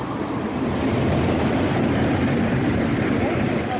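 A vehicle passing: a steady rush of road noise that swells about a second in and eases near the end.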